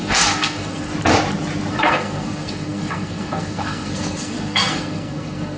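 A few sharp knocks and rattles of a hanging wire cage bird feeder as feral pigeons clamber on it and peck at the seed. The two loudest come about half a second and just over half a second in, with lighter ones about two and nearly four and a half seconds in.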